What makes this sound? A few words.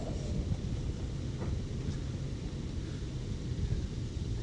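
4WD engine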